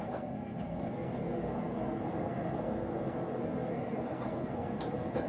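Steady low roar of a restaurant kitchen's gas wok burner and extractor fan. A few light clinks of a metal ladle on bowls come near the end.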